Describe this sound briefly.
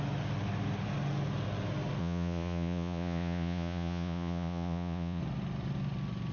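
Scag V-Ride stand-on mower engine and a backpack leaf blower running steadily together.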